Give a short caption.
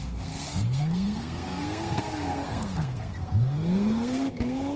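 Jeep Grand Cherokee ZJ engine revving hard while the tyres spin in loose dirt doing donuts. Its pitch climbs and falls several times, over a hiss of spraying dirt.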